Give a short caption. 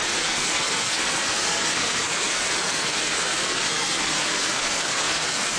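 Heavy, steady rain.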